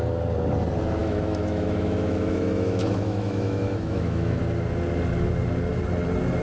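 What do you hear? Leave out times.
Kawasaki Z750's inline-four engine heard on board while riding, climbing in pitch again and again as it accelerates through the gears, over steady wind rush.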